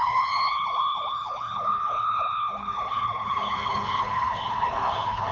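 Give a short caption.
Fire engine sirens: a fast up-and-down yelp throughout.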